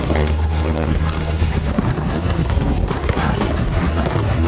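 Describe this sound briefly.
Camera drone's motors and propellers humming steadily in flight, with wind rushing over its microphone.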